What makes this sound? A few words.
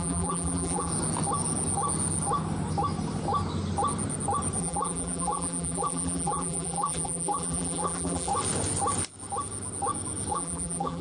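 waterhen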